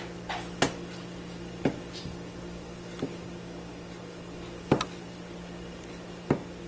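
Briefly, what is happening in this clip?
Kitchen knife slicing through a sushi roll on a plastic cutting board, each cut ending in a sharp knock of the blade on the board: several knocks at uneven intervals, a faint steady hum underneath.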